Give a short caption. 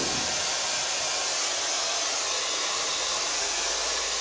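Spirit box radio scanner giving out a steady hiss of loud static as it sweeps through radio channels.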